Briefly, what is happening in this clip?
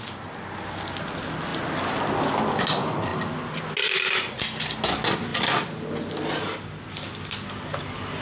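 Packing tape pulled off a hand-held tape dispenser in about five short, loud rips, with bubble wrap crinkling and rustling under the hands between them as a package is taped up.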